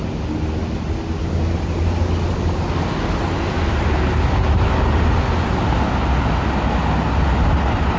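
Low, steady vehicle rumble that slowly grows louder, with some wind on the microphone.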